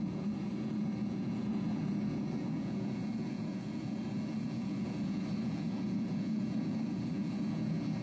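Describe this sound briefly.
Coal gondolas of a freight train rolling past, a steady rumble of steel wheels on rail.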